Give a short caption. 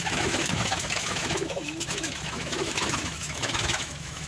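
Domestic pigeons cooing in a small loft: repeated low, throaty coos.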